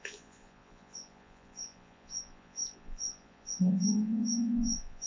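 Cricket chirping steadily, about three short high chirps a second. About three and a half seconds in comes a brief low hum, and near the start a single click.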